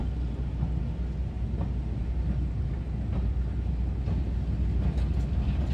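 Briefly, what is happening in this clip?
Heritage diesel train running: a steady deep engine rumble mixed with wheel-and-rail noise and scattered clicks.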